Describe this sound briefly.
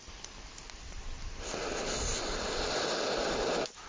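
Small wood fire crackling with scattered sharp pops.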